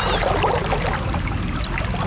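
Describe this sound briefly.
Creek water running and trickling steadily over a shallow riffle.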